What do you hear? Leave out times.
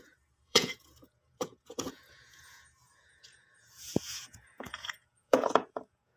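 Sea urchins, a knife and a fish being shifted around by hand in a plastic tub with a little water: scattered clicks, knocks and clatters with brief wet splashes, irregular and about a dozen in all.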